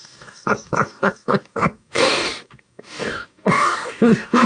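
Two men laughing: a quick run of short ha-ha pulses, a wheezing breath, then another burst of laughter near the end.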